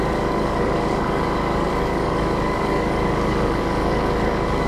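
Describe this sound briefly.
TroyBilt riding lawn mower engine running steadily as the mower is driven across the grass.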